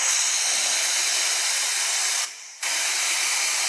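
Steady hiss of air being blown in to inflate a dead deer's lungs, breaking off briefly about two seconds in and again at the end.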